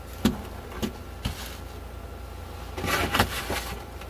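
Tarot cards being handled on a cloth-covered table: a few soft taps as cards are picked up, then a short burst of card rustling about three seconds in as they are squared into the deck.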